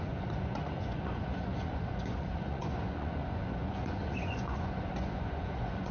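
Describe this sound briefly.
Tennis ball struck by rackets and bouncing on a hard court.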